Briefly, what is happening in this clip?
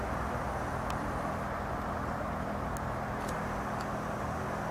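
Steady hum of distant road traffic outdoors.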